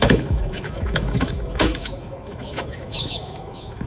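Light clicks and taps of circuit boards and a plastic radio-cassette casing being handled, with two sharper knocks about a quarter second in and near two seconds in, then only faint handling sounds.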